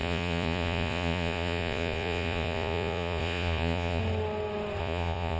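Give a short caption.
Racing car engine heard from on board, running hard under load with its note climbing slowly, over steady wind and road rush.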